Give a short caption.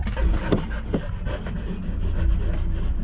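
Dogs panting over a steady low rumble.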